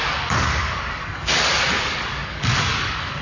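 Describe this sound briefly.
Basketball bouncing again and again on a hardwood gym floor, each bounce echoing in the large hall, with short high sneaker squeaks in between.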